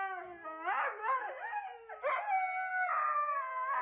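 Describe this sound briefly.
A husky howling and 'talking' in long, wavering, drawn-out calls, several in a row with short breaks between them, each note sliding up and down in pitch before holding.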